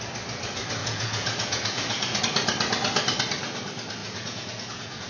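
A small engine running, with a rapid, evenly spaced ticking over a steady low hum that swells to its loudest about one and a half to two and a half seconds in and then fades away.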